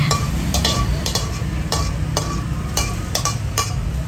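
Metal spatula scraping and knocking against a steel wok while seafood and basil are stir-fried, at about two or three irregular strokes a second, each knock ringing briefly. The food sizzles throughout over a low steady rumble.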